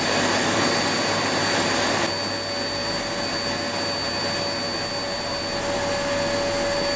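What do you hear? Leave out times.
Vacuum cleaner running steadily with a high whine as its hose nozzle works over a car's interior.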